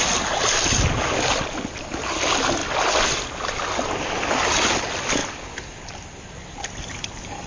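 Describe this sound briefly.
Wind buffeting the microphone over shallow, lapping water, coming in uneven gusts.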